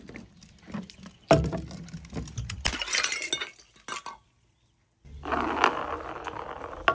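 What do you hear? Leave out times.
Glass soda bottles clinking, knocking and breaking in a run of sharp clinks and crashes.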